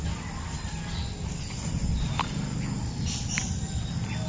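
Rural outdoor ambience: a faint steady insect drone with a few short bird chirps about two and three seconds in, over a low rumble of handling noise from a walking handheld camera.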